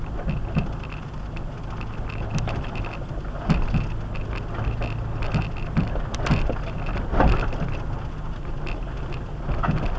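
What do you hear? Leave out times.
A four-wheel-drive SUV crawling a rough dirt and rock trail: the engine runs low and steady under a constant crunch of tyres on gravel and rock, with scattered knocks and bumps.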